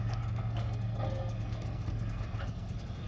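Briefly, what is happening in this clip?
Norfolk and Western 611, a Class J 4-8-4 steam locomotive, running with a steady low rumble and scattered clanks and clicks.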